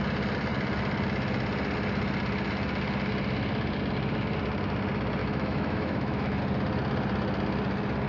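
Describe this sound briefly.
Engine of a wooden river boat running steadily while the boat is underway, a loud, constant drone that holds the same pitch throughout.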